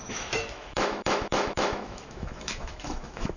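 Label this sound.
pistol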